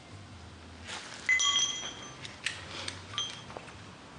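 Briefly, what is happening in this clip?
Metal hand tools clinking and clattering as a socket and long extension bar are handled and fitted onto the crankshaft pulley bolt.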